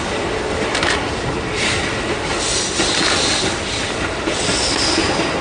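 Electric train running away along the track, its running noise a steady hiss with a few sharp clicks, the loudest about five seconds in.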